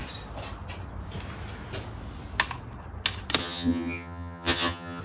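Metal clinks of a socket wrench being handled and fitted onto a carburetor clamp bolt: a handful of sharp, irregular clicks in the second half, the last one the loudest.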